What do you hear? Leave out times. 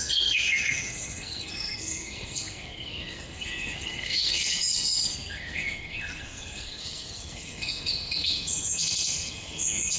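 Songbirds chirping and singing: a busy run of high, quick chirps and short warbled phrases that come in clusters, fairly faint.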